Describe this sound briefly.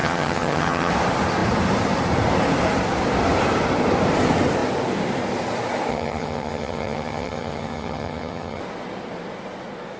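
A train running past with a steady rail rumble.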